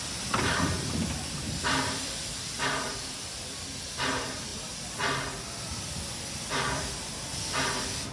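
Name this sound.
steam locomotive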